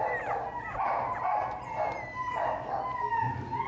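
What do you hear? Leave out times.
Puppy whining and yipping.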